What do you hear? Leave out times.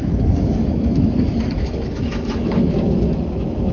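Jet airliner flying overhead: a low rumble of its engines growing steadily louder.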